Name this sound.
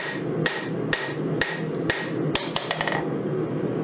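hammer on anvil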